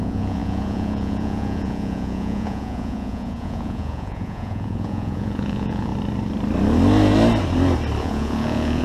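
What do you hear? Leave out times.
Can-Am quad's V-twin engine running under way, its note rising and falling with the throttle.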